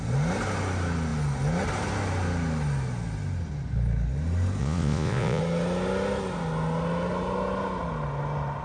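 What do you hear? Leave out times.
BMW 530d's 3.0-litre straight-six turbodiesel, Stage 1 tuned and fitted with a modified exhaust, revved in several quick blips.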